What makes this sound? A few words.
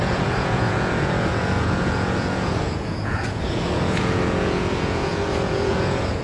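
engine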